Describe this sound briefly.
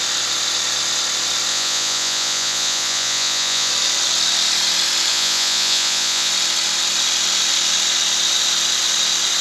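Three small air compressors running together steadily: a 12-volt car tyre inflator, a nebulizer compressor and a vacuum sealer's mini pump, each blowing up a party balloon.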